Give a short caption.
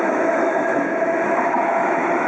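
Trensurb electric multiple-unit train running past the platform as it pulls away, with a motor whine that rises slowly in pitch over a steady rolling noise.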